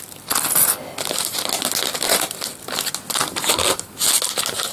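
Clear cellophane craft packaging crinkling in irregular bursts as a packet of embellishments is handled and pulled open.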